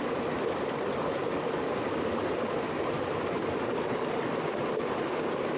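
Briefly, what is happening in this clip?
A small waterfall on a forest brook, pouring over mossy rocks into a shallow pool. The rush and splash of the water is steady, with a few brief, sharper splashes.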